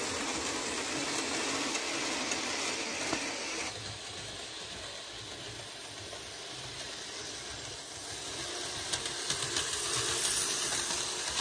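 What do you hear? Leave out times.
A Märklin HO model train running on metal track: the F7 diesel model's electric motor and gears whir, and the wheels make a rattling clicking on the rails.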